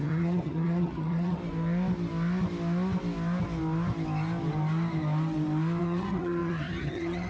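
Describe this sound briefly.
A car engine held at high revs during a burnout, tyres spinning and squealing.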